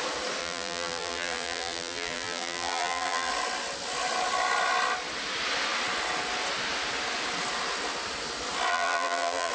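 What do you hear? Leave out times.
4-axis CNC foam router at work: the spindle runs with a steady high whine while the bit cuts EPS foam on the rotary axis.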